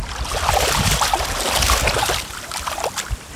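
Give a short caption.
Wind buffeting the microphone in a low, uneven rumble.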